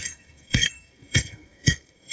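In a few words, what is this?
hoe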